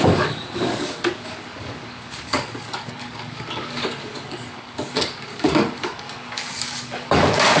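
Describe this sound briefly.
Plastic knocks, clunks and scraping from the top cover and housing of an HP Ink Tank 5810 printer being worked loose and lifted off.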